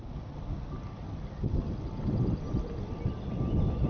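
Wind rumbling on an outdoor microphone, with a few soft low thumps from about one and a half seconds in.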